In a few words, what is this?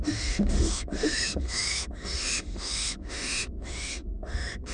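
barn owl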